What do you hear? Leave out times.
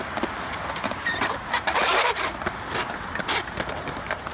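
Skateboard wheels rolling on concrete, with a few sharp clacks of the board hitting the ground.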